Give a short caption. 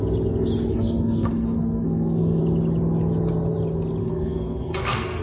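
A steady low hum with a few light clicks and taps of metal parts being handled on a sheet-metal roof-drain template plate.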